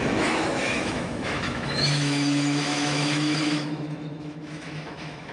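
Oil tank wagons of a freight train rolling slowly along the rails and braking to a stop. Wheel-on-rail rolling noise gives way about one and a half seconds in to a steady low brake groan, which fades as the train halts. A single sharp click comes near the end.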